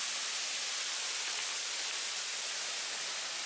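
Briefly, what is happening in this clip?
Steady rushing hiss of a tall waterfall falling onto rock.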